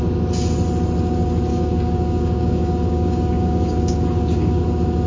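Steady drone of a diesel regional train under way, heard from inside the passenger car: a low engine and running hum with a constant higher whine over it and a few faint clicks and rattles.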